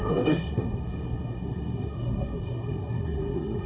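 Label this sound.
cat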